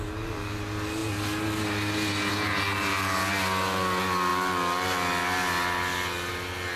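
Vintage racing snowmobiles' two-stroke engines running at high revs as the sleds pass. The pitch wavers and climbs in the middle, where it is loudest, then fades near the end.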